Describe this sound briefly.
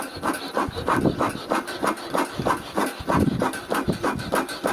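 Beekeeper's bellows smoker pumped quickly, giving a fast, even run of breathy puffs as it blows air into glowing charcoal to fan the fire hotter.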